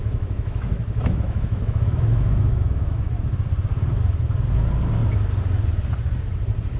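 Scooter riding along, wind rumbling on the microphone over the steady sound of the scooter running.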